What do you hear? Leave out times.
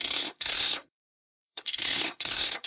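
A thin plastic card being slid between rows of small magnetic balls, the balls clicking against one another in rapid runs.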